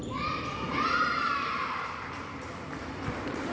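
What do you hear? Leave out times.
Badminton rally on a wooden indoor court.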